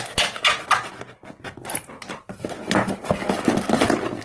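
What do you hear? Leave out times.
A knife slitting a cardboard mailer box.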